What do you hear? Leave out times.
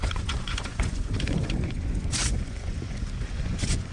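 Wind buffeting the microphone as a mountain bike rolls downhill on a trail, with scattered clicks and rattles from the bike and trail.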